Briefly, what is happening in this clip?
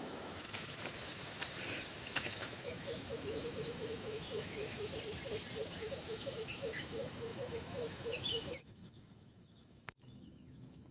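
Insects trilling in forest undergrowth: a steady, high-pitched shrill that changes character at each cut.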